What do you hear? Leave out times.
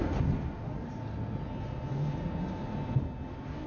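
Stockholm Metro C15 train heard from inside the carriage.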